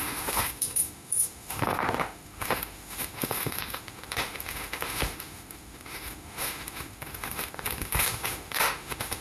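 Horse-leather trucker wallet being handled: rustling of the leather as it is opened, a card is taken out and it is folded shut, with scattered small clicks and one sharp click about eight and a half seconds in.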